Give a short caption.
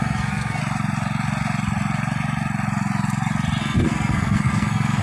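Two-wheel power tiller's engine running steadily under load while puddling a flooded paddy field, growing louder as it comes closer.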